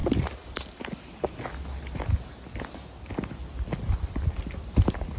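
Footsteps crunching on a loose gravel path, about two steps a second.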